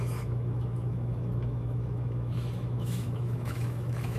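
Soft, wet chewing and food-handling sounds of someone eating shrimp, a few faint squishes, over a steady low hum.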